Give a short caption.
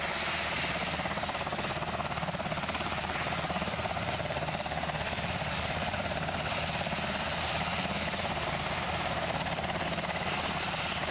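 UH-60 Black Hawk helicopter running on the ground, close by: its twin turboshaft engines and rotor make a loud, steady whine and rush that holds unchanged throughout.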